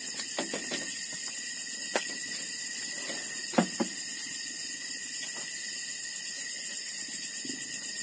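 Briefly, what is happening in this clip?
Steady high hiss with a faint high tone underneath, broken by scattered light clicks and clinks of spoons and dishes as people eat at a table.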